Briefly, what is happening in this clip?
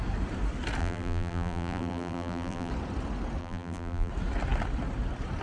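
Steady low rumble from riding a bicycle along a paved path, with a couple of brief faint rattles.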